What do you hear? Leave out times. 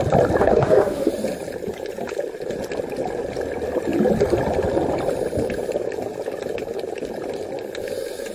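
Scuba regulator breathing heard underwater.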